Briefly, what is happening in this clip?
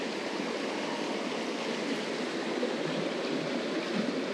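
Mountain stream water running: a steady, even rush of flowing water.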